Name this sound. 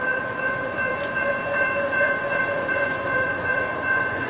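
train horn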